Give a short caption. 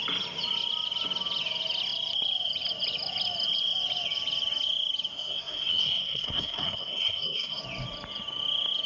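A steady, high-pitched insect chorus trilling on and on, with birds calling now and then over it.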